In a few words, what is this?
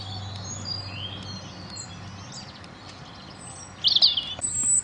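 songbird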